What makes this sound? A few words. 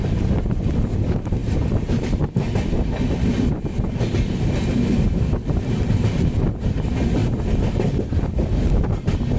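train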